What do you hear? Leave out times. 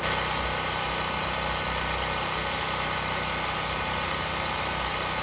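Westinghouse WGen 5300 portable generator's engine running steadily while it powers a sound system.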